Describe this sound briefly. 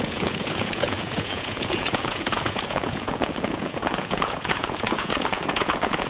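A group of horses galloping, a dense continuous clatter of many hooves.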